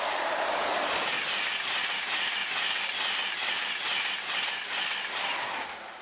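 An LNER InterCity 225 electric express, a Class 91 locomotive with Mk4 coaches, passing at speed: a rushing noise of wheels on rail, loudest about half a second in as the front goes by. A quick, regular beat of wheelsets runs under it as the coaches pass, and it falls away about five and a half seconds in as the rear clears.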